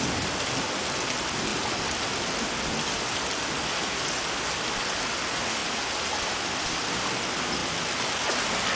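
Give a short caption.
Steady rain during a thunderstorm.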